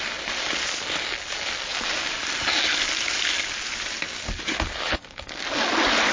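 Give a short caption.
A soap-soaked sponge squeezed over and over in thick shampoo lather: wet squelching and crackling of popping foam, with three louder, longer squeezes.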